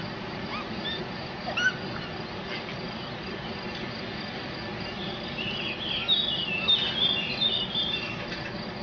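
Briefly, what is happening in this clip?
Scattered short, high chirps over a steady background rumble.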